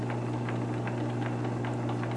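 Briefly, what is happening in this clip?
South Bend metal lathe running steadily with a knurling tool pressed into the turning part.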